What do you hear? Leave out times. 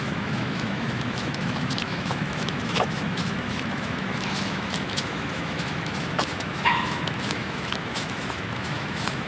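Footsteps through dry, matted grass and fallen leaves, a run of soft irregular crunches and clicks over a steady low background rumble.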